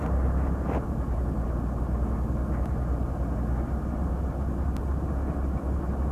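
Diesel engine of a Tata-P&H mobile crane running steadily, a low rumble, with a few faint metallic ticks.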